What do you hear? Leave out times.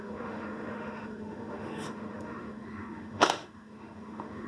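Steady background hum and hiss with a few sharp clicks and crackles from handling.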